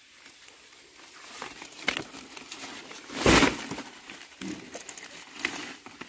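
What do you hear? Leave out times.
Irregular rustling, crinkling and snapping, like leafy plants being handled and torn.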